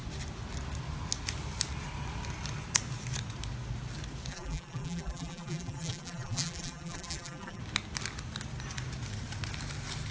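Shiny plastic ribbon rustling and crackling as fingers thread and weave it, with scattered sharp clicks, over a steady low hum.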